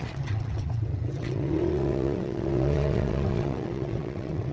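Polaris RZR side-by-side's engine running under way, heard from the cab, rising and falling in pitch through the middle as it accelerates and eases off, with scattered light knocks and rattles.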